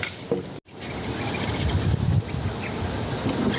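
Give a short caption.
Insects droning in one steady high-pitched buzz over a louder low rumbling noise.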